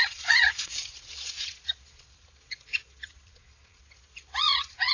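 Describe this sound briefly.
Newborn baby macaque crying.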